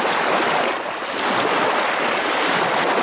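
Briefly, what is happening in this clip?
Ocean surf sound.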